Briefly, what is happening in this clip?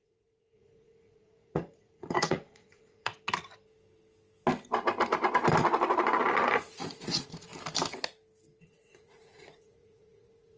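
Glass wine bottle handled against a wooden jig after its bottom has been cut off by a heated wire: a few sharp knocks and clinks.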